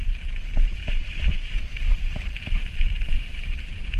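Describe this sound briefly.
Mountain bike rolling along a gravel track: a steady tyre hiss with frequent small clicks and rattles from gravel and the bike, over a deep wind rumble on the camera microphone.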